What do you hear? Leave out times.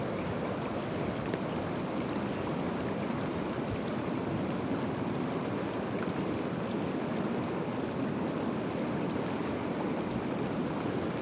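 Shallow mountain stream rushing over cobbles and gravel riffles: a steady, even rush of water.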